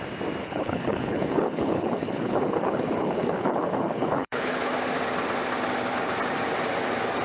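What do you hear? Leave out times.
Claas Medion 310 combine harvester running while cutting standing grain: a loud, steady mechanical noise of engine and threshing machinery.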